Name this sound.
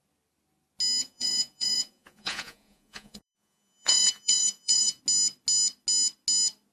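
buzzer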